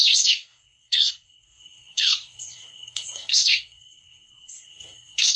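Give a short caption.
Bar-winged prinia (ciblek) singing.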